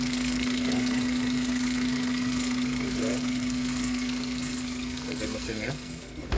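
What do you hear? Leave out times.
Suzuki Carry Futura's 1.5-litre fuel-injected four-cylinder engine idling smoothly and steadily.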